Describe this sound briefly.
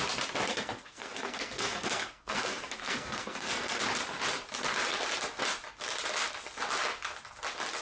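Hard, stiff paper being handled and crumpled.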